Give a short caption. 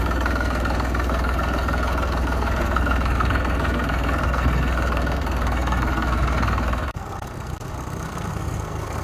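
Vehicle engine running.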